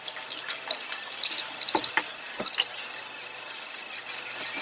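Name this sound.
water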